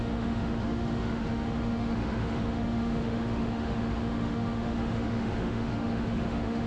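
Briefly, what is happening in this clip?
New Holland combine harvester running under load while picking up windrowed barley, giving a steady engine and machinery drone.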